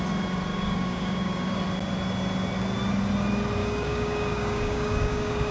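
Mobile truck crane's diesel engine running steadily as it hoists a steel beam; about three and a half seconds in its note shifts higher as the lift gets under way.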